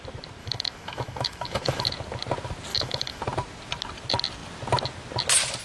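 Swords clashing in sparring: a series of sharp clacks, some with a short ring, with the loudest clash near the end.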